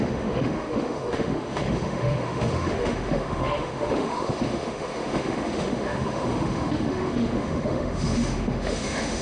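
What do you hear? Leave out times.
East Midlands Railway Class 170 Turbostar diesel multiple unit running past, its underfloor diesel engines rumbling and its wheels clicking over the track joints.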